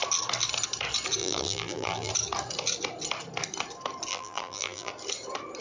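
Glass bangles on a wrist clinking in quick, irregular clicks as bajra dough is patted by hand into a roti.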